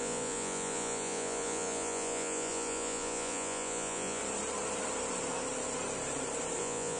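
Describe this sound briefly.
Richpeace single-head quilting machine running, its sewing head stitching a mattress panel: a steady mechanical hum with a constant high whine.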